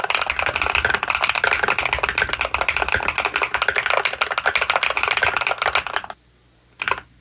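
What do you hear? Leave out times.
Fast typing on a custom mechanical keyboard: a Varo AC067 with factory-lubed Pure Berry switches on a gasket-mounted aluminium plate, tape-modded and filled with Thinsulate foam, with Drop MT3 keycaps.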